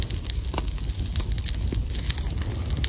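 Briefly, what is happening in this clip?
Wood campfire burning and crackling: a steady low hiss with sharp pops scattered throughout, a handful of them louder.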